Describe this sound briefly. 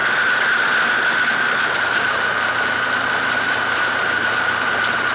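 Onboard sound of a BMW R1200GS flat-twin riding at road speed.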